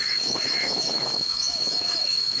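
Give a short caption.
Outdoor marsh ambience: a steady high-pitched whine over dense, fast chirring.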